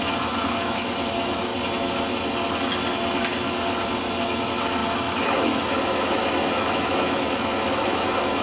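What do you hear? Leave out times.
Small metal lathe running steadily with its motor and gear whine while a tailstock-held drill bit bores into a spinning steel blank.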